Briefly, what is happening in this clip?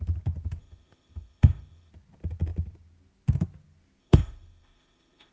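Typing on a computer keyboard in short bursts of rapid keystrokes, with a few harder single strokes.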